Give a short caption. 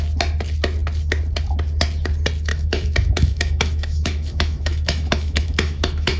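Hands squeezing and pressing damp, crumbled white powder into a ball, giving a dense run of fine crunchy crackles. A steady low hum sits underneath.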